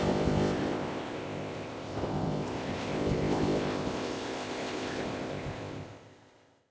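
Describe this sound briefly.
Ocean surf.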